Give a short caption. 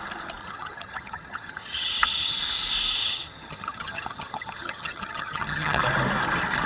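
Scuba diver breathing through a regulator underwater, heard from the camera: a short hiss of each inhale through the demand valve.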